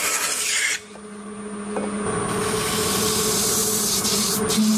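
Oak board ground against a spinning 20-inch sanding disc on a wood lathe, a steady abrasive hiss that breaks off about half a second in. Then a rubber sandpaper cleaning stick is pressed into the spinning disc, its hiss swelling over a couple of seconds and holding steady over a faint motor hum.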